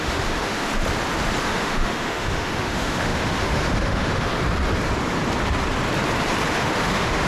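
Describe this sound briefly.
Surf breaking and washing up a sandy beach: a steady rush of waves.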